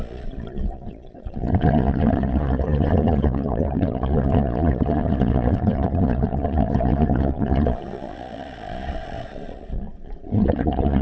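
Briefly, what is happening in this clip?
Scuba diver breathing through a regulator underwater.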